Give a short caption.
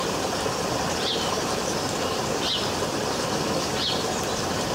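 Male house sparrow chirping.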